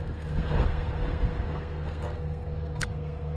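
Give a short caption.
Steady low engine drone running throughout.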